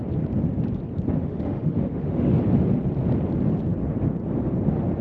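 Wind buffeting the microphone: a steady, rumbling rush of noise that swells and eases with the gusts.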